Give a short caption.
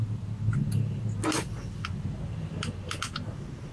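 A mini-ITX motherboard with a CPU cooler mounted, handled and turned on a hard floor.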